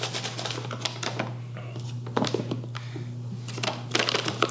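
Quick, irregular clicks and taps of a plastic scoop against the powder bag and shaker bottle as whey protein powder is scooped and tipped in, over a steady low hum.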